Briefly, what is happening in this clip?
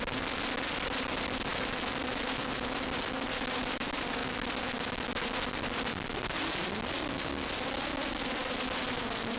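Quadcopter's four EMAX MT2204 2300KV brushless motors and 5040 propellers giving a steady hum in two pitches, deep under a loud hiss.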